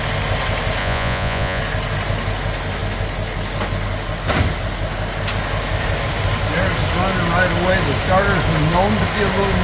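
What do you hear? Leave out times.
1957 Ford Thunderbird Special 312 V8 being started.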